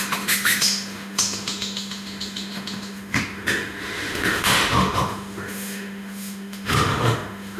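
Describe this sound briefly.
Pomeranian puppy's claws clicking and scrabbling on a tiled floor in several quick bursts, over a faint steady hum.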